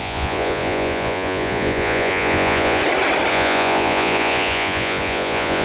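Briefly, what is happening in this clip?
Ocean surf breaking and washing up a sandy beach.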